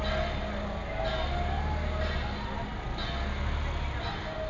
Dexing Rd., Huwei Township - Mazu Pilgrimage activity
Firecrackers and fireworks, Many people gathered at the intersection, Baishatun Matsu Pilgrimage Procession, Mazu Pilgrimage activity